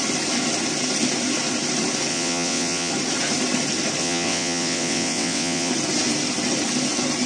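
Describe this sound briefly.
A small motor running steadily, a constant hum with a hiss over it.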